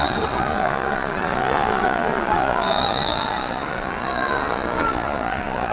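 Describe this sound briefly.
Murmur of many voices in a large gym hall, with about ten short, high-pitched squeaks scattered through it.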